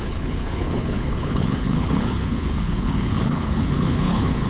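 Aprilia Tuono 660's parallel-twin engine running at low road speed, its revs rising and falling gently.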